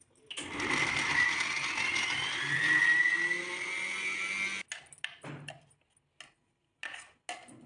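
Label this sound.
mixer grinder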